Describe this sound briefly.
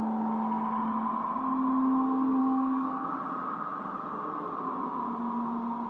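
Eerie atmospheric soundtrack.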